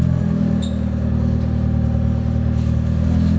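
Vehicle engine idling steadily with a deep, even drone.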